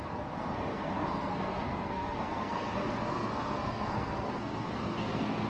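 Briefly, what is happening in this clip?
A truck driving along a paved road.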